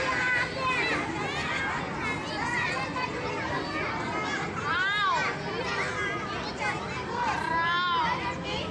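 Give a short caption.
Many children's voices at once in a schoolyard, calling out and chattering together.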